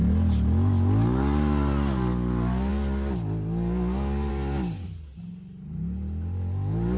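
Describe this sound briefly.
Side-by-side UTV engine revving hard under load off-road, its pitch climbing and holding high.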